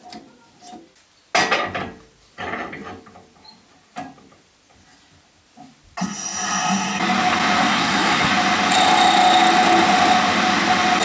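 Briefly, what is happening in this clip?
Clicks, knocks and rubbing as a wooden pen blank is fitted onto the metal mandrel and collet chuck of a small wood lathe.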